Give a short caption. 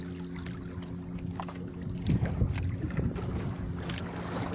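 A small engine running steadily at constant speed with an even hum, and a few light knocks and clicks scattered through it.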